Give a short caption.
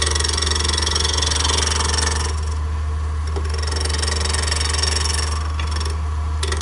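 Wood lathe spinning an off-center multi-axis spindle while a gouge makes interrupted cuts, the tool meeting alternately air and wood each turn. The cutting noise over the steady low hum of the lathe stops briefly a few times as the gouge is lifted and put back to refine the coves and bead.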